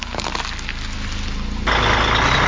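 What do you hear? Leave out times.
Vehicle tyres slowly rolling over and crushing objects, such as a mobile phone and a drink can, over the steady low rumble of an idling engine: a run of short clips with crunches and sharp cracks of plastic and metal giving way.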